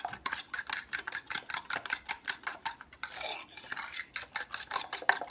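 A metal fork beating eggs and sugar in an enamel bowl: quick, even taps against the bowl, about five or six a second, with a brief softer swish about three seconds in.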